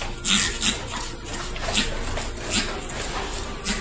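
Hand-held pump spray bottle spritzing mist in short hissing bursts, about five or six squirts, the strongest about half a second in.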